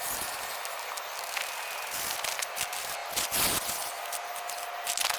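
Absima CR-18 Pro Hunter 1/18 RC crawler climbing a rock face: a faint, steady whine from its electric motor, with tyres scrabbling and loose grit crackling on the rock. A sharp click comes a little before the end.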